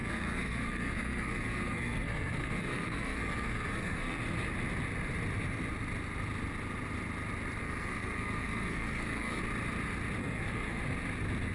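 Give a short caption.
Yamaha Ténéré motorcycle riding at a steady pace, its engine running under a strong rush of wind on the microphone.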